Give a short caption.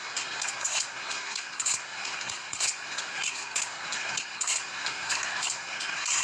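Band saw blade sharpening machine running: its grinding wheel grinds the blade's teeth with a steady gritty hiss, over a quick, uneven run of sharp mechanical clicks and rattles as the blade is worked tooth by tooth.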